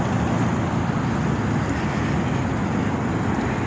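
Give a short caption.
Steady outdoor background noise, a constant even rumble and hiss with no distinct events, like distant road traffic and wind.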